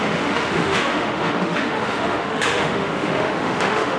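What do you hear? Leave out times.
Ice hockey play on a rink: a steady scraping of skate blades on the ice, with a few sharp clacks of sticks and puck and dull thuds.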